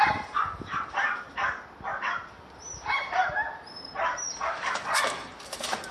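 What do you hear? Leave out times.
A dog whimpering and yipping in many short cries, one after another.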